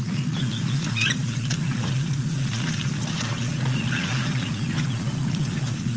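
Outdoor wildlife-camera ambience: a steady low hum with scattered short bird chirps and calls over it.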